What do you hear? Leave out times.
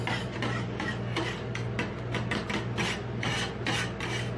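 Steel spatulas scraping and chopping frozen 7UP ice cream mixture on a cold steel rolled-ice-cream plate: quick, rasping strokes that come thick and fast.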